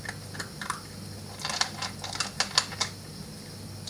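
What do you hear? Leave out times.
Maltese puppy eating from a plastic bowl.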